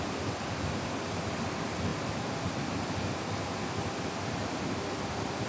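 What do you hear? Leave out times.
Thin mountain waterfall cascading down a mossy rock face into a rocky stream.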